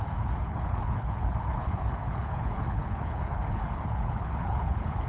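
Cabin noise of an E5 series Shinkansen train running through the Seikan Tunnel: a steady low rumble with a hiss of rushing air and track noise.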